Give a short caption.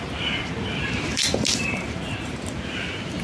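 Fresh green peas being shelled by hand.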